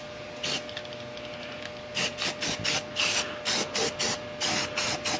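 Aerosol spray paint can spraying white paint in short hissing bursts: one about half a second in, then a quick series of short bursts running for about three seconds.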